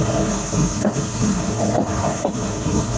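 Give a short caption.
Large butcher's knife chopping beef on a wooden log chopping block.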